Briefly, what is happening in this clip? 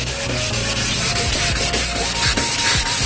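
400-grit wet sandpaper on a soft sanding pad scrubbed back and forth by hand over a wet, primed motorcycle fairing panel: a steady run of short sanding strokes. This is wet-sanding the primer and glazing-putty spots.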